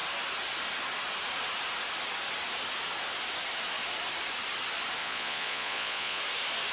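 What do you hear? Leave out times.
Modified pulling tractor with several supercharged engines running at full throttle as it drags the weight sled. It makes a loud, steady roar that sounds like hiss, with little pitch to it.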